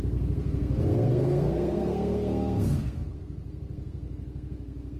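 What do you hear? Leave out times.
Yamaha FZ-07's parallel-twin engine idling steadily after a fresh start.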